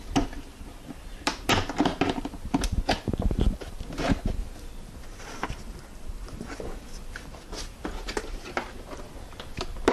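Plastic shell of a Husky 41004 portable air compressor being pried and pulled apart by hand: irregular clicks and knocks, with a cluster of louder knocks near the end as the shell comes away.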